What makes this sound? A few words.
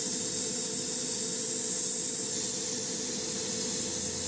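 airbrush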